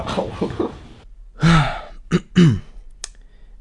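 A person sighing twice in exasperation: two breathy exhalations, each falling in pitch, about a second apart. A couple of faint clicks fall between and after them.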